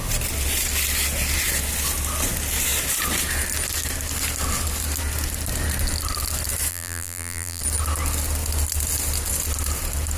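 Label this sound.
paper rustling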